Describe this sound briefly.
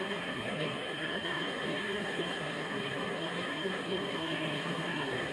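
Industrial band knife fabric-cutting machine running, its blade and wheels giving a steady whine over a hiss at an even level while fabric is pushed into the blade.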